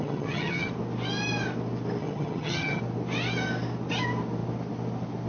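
Cat meowing: five short, high meows with rising-and-falling pitch in quick succession, starting about half a second in.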